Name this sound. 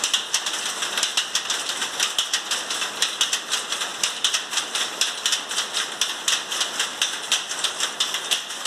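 power loom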